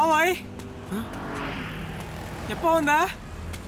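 A person's voice calls out loudly twice, once right at the start and again about three seconds in, over the steady noise of street traffic with cars and motorbikes.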